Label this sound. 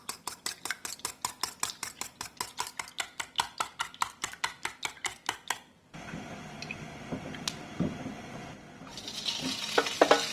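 frying pork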